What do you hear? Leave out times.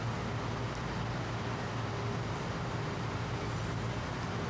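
Steady low mechanical hum under an even hiss, with no distinct events.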